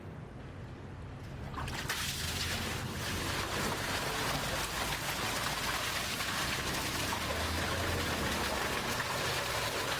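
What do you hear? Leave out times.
Water gushing out of a fish pond's central-drain standpipe and splashing down into a concrete outlet box, flushing waste from the pond bottom.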